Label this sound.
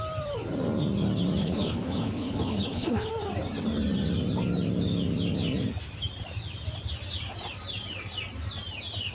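chicken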